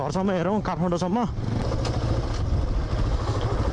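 Motorcycle engine running steadily at low speed, with rumble and road noise from riding over a rough dirt track. A man's voice talks over it for about the first second and a half.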